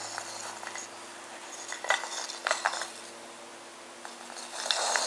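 Small wooden clicks and knocks with rustling as a gloved hand handles a wooden pull-along toy train, a cluster of sharp clicks about one and a half seconds in and a louder rustle near the end.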